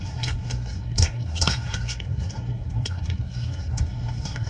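Wet squishing and light slapping of hands massaging lemon juice into a raw whole chicken in a stainless steel bowl, in short irregular squelches over a steady low hum.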